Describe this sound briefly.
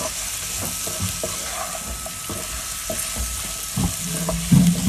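Spiced chicken pieces sizzling steadily in hot oil in a nonstick pan, stirred with a spatula, with scattered light clicks of the spatula against the pan.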